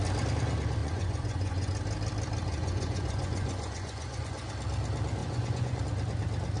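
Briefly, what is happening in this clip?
Rebuilt Ford 360 FE V8 in a Dentside pickup, running continuously.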